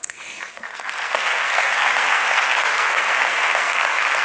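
Audience applauding. The clapping builds up over the first second or so, then holds steady.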